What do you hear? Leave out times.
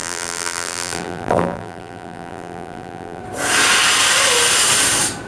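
Rubber balloon being blown up by mouth.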